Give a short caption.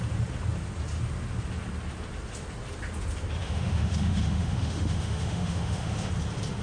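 Rain falling.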